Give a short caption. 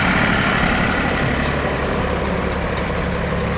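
Nuffield tractor's diesel engine running steadily under load while pulling a plough, its level dipping slightly now and then.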